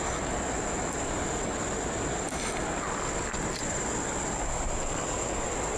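Insects trilling on one steady high note over the even rush of a fast-flowing river, with a few faint clicks.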